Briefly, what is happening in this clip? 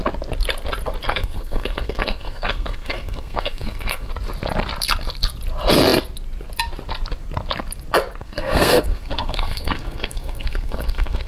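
Close-miked chewing and biting of noodles in black bean sauce: steady wet mouth clicks and smacks.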